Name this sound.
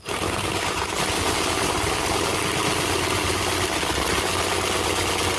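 cordless drill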